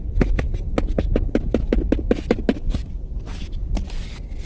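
A quick, even run of light taps, about six a second for about two seconds, over a steady low rumble.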